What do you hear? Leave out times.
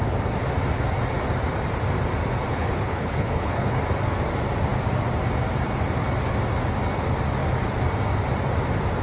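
Diesel limited-express railcar running steadily with a deep, even engine drone, no change in pitch or level throughout.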